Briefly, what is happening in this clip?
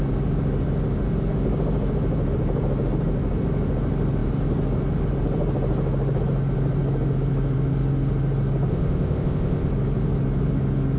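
Helicopter running steadily: a constant drone with one strong low tone and several steadier, fainter tones above it, unchanging throughout.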